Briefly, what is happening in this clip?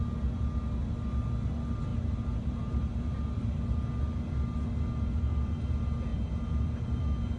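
Cabin noise of a CRJ700 regional jet descending on approach, heard from a seat near its rear-mounted GE CF34 turbofans. It is a loud, steady drone with a deep rumble and a few thin, high whining tones held at constant pitch.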